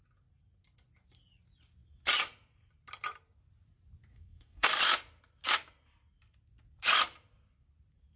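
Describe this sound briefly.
Cordless drill run in several short trigger bursts, driving screws that fasten a steel gate latch to a wooden post.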